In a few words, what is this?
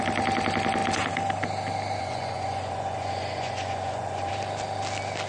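toy steam engine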